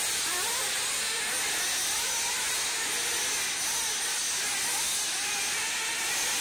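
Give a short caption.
Radio-controlled off-road cars running on a dirt track, their small motors whining up and down in pitch over a steady loud hiss.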